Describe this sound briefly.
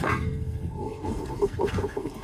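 Dirt being scooped and tossed by gloved hands in a trench, scraping and rustling with a few sharp knocks.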